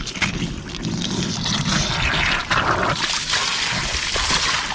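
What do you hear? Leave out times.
Water trickling and splashing.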